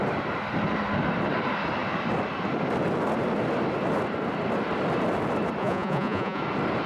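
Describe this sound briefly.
The GE90 jet engines of a Boeing 777-300ER running at takeoff power on departure: a loud, steady jet noise.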